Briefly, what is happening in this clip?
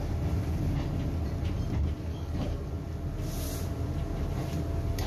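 Diesel multiple-unit train heard from inside the passenger carriage while running at speed: a steady rumble of wheels on rail, with clicks over rail joints and a faint steady whine.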